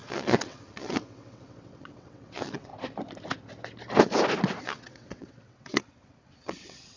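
Irregular rustling and crackling bursts of handling noise on a helmet-mounted camera microphone, loudest about half a second in and again around three and a half to four and a half seconds in. The Yamaha Vmax's V4 engine runs faintly beneath.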